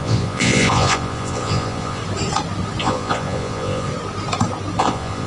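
A few faint clicks and taps of a cardboard toothpaste box being handled, with the loudest cluster about half a second in.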